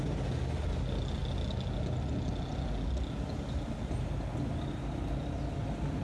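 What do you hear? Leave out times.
Street traffic.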